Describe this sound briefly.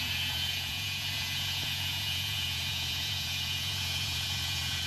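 A 36-inch circular sawmill running steadily, with a constant low hum from its drive and a high whir from the spinning blade.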